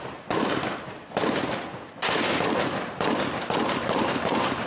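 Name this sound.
gunfire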